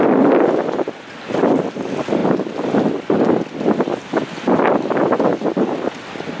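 Wind buffeting the camera microphone in irregular gusts, rising and falling every second or so, with short sharp crackles between the gusts.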